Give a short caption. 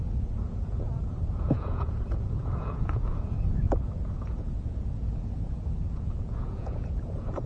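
Small waves sloshing and lapping against a floating box at the water surface, with wind on the microphone, a steady low rush broken by a couple of faint knocks.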